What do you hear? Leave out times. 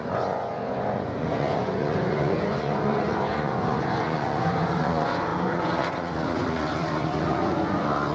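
Several racing motorcycle engines revving hard together, their pitches rising and falling as the riders accelerate and change gear.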